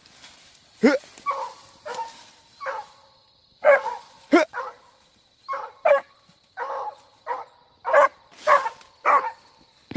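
Hunting dog barking and yelping over and over, about one to two short calls a second, excited at an armadillo held up to it.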